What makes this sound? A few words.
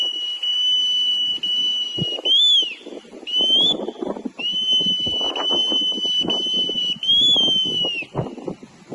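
whistle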